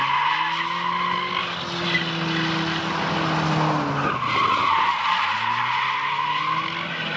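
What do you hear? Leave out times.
Ford Ka being spun hard in circles.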